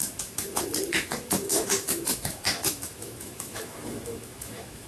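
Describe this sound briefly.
Sharp clicking smacks of hands massaging a cream-covered face and jaw.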